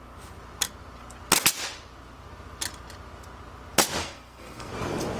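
Cordless nail gun firing nails into barnwood boards: about five sharp shots spread a second or so apart, two of them close together, over a steady low hum.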